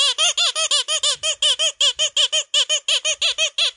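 Squeaky rubber ball toy squeezed over and over in a fast, even run of about six squeaks a second, each squeak rising and falling in pitch; the squeaking stops just before the end.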